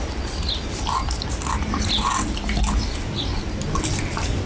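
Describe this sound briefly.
A dog licking and biting at a frozen ice lolly: faint, irregular wet smacks and crunches.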